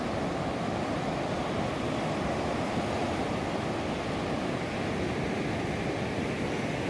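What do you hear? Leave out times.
Sea surf: low waves breaking and washing up over wet sand, a steady rushing noise with no letup.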